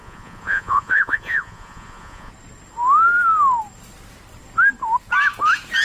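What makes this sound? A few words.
whistling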